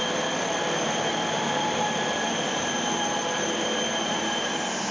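Radio-controlled model helicopter hovering low, its motor and main and tail rotors giving a steady high whine over a rush of rotor wash, echoing in a large hall. It is being test-flown with one rotor blade not straight, which the owner says keeps it from flying properly.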